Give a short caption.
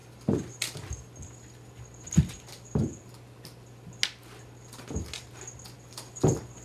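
Cats leaping at a feather wand toy and landing on carpet: irregular soft thuds and paw patter.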